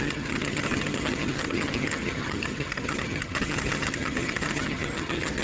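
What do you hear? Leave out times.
Fireworks display in full swing.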